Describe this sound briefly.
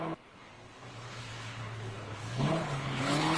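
Historic rally cars driven flat out on a gravel special stage: a first car's engine climbs in pitch and changes gear as it comes through.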